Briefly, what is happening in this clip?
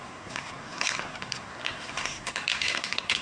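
Phone accessories being handled and unpacked from a cardboard box.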